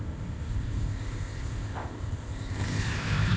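Motorcycle engine running as it draws close and passes, growing louder in the last second, over a low traffic rumble.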